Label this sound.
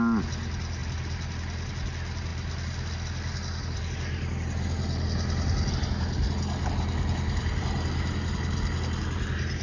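cow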